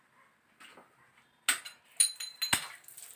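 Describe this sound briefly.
A glass bottle struck hard with the edge of a bare hand.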